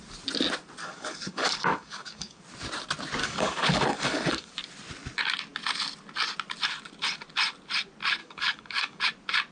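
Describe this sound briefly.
A Prologic bite alarm and its aluminium quick-release connector being handled.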